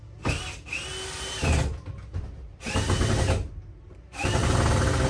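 Cordless drill driving screws into wood in three bursts. Each burst starts with a rising motor whine, and the last one is the longest.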